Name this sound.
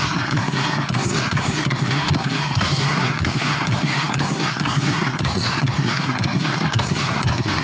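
rifle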